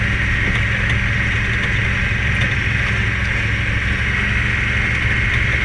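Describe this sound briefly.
Side-by-side UTV engine running steadily, with a constant high whine over its low hum and a few short knocks or rattles at scattered moments.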